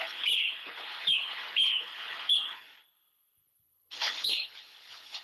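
Otter giving repeated short, high-pitched chirps, each dropping slightly in pitch, roughly one every half second to second, with clicks between them. The calls stop for about a second a little past halfway, then start again.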